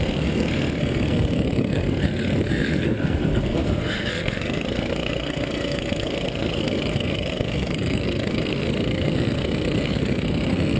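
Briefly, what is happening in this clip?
Sodi SR4 racing kart's engine running continuously at race pace, heard close from the kart itself, with a heavy rumble of rushing air on the microphone.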